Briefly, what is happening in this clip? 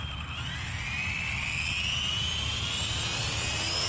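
Dynam E-Razor 250 electric RC helicopter spooling up on the ground.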